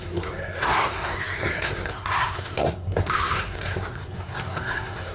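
Domestic cats meowing, with a couple of rising meows about a second in and a shorter call near the end, among a few sharp clicks and knocks.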